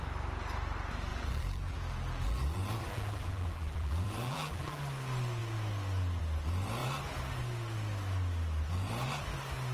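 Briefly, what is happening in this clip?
Ford Mustang 2.3L EcoBoost turbocharged four-cylinder running through a full stainless-steel valved exhaust with the valves closed.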